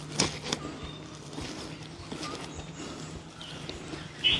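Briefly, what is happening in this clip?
Small birds chirping in repeated quick runs of short falling notes, with a few sharp clicks among them.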